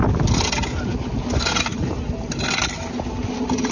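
Shovels scraping and scooping through a dry cement-and-gravel mix on hard ground, as concrete is mixed by hand, in about three separate strokes a second or so apart.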